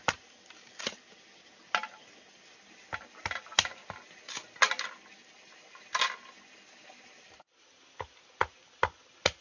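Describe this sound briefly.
A machete blade striking and splitting bamboo.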